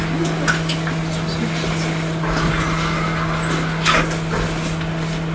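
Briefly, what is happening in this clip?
A steady electrical hum with a few scattered knocks and clunks.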